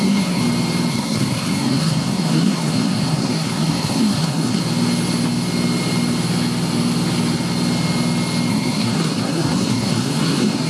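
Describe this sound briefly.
A steady engine drone at constant speed, low and even, with a thin high whine running over it.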